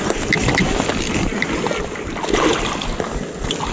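A hooked pike splashing and swirling at the surface close to the bank, with a few sharp clicks from the spinning reel and wind on the microphone.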